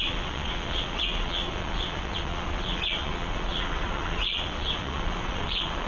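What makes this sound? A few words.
house sparrow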